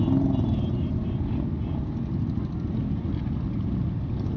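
Motorcycle engines running as a line of motorcycles rides slowly past: a steady, loud, low engine noise with no let-up.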